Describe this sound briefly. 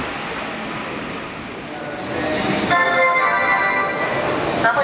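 A Keihan 8000 series electric train running into a station on curved track, with a steady high whine over the running noise.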